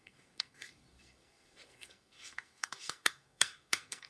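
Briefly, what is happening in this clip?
Barber's scissors and small tools being handled, making a run of irregular sharp clicks and snips.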